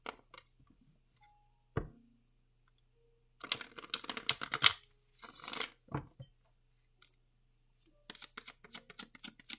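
Tarot cards being shuffled by hand in short bursts of rapid clicking, the cards slapping and flicking against each other. A single sharp tap comes about two seconds in.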